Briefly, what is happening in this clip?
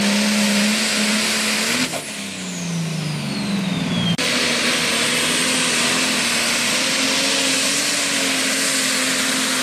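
Pulling tractor's engine running flat out under load as it drags the weight sled.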